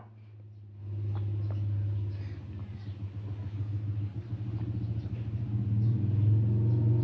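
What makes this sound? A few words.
vehicle engine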